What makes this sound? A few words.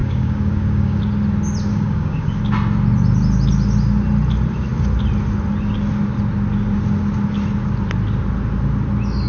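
bird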